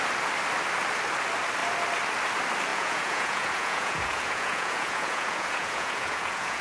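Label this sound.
applause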